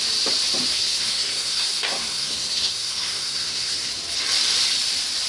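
Water poured into a kadhai of hot oil and fried spice masala with gatte, sizzling and hissing steadily as it boils up, with a few faint clicks of the slotted steel spoon stirring.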